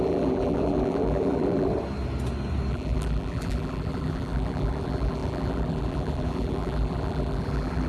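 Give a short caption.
Cabin drone of a Dash 8 Q400's two Pratt & Whitney PW150A turboprop engines and propellers while the plane taxis.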